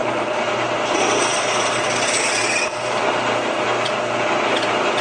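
Letter A (0.234 in) twist drill in a machine spindle cutting through the steel AK receiver into the front trunnion, the spindle motor running slowed down with a steady hum under a scratchy cutting noise. A brighter, hissing cut comes from about one to three seconds in.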